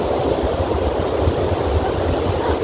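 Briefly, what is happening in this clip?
Surf washing steadily on the beach, with wind rumbling on the microphone.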